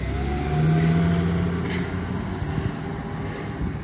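Ambulance driving past close by, its engine and tyres loudest about a second in. Under it a faint siren wail rises and then slowly falls.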